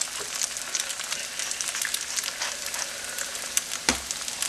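Eggs, hash browns and bacon sizzling on an electric nonstick griddle: a steady frying hiss full of small crackles and pops. A single thump about four seconds in.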